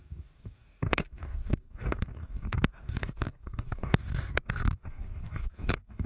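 Repeated sharp knocks and scrapes over a low rumble as an alligator's teeth clamp and knock against the camera held in its jaws.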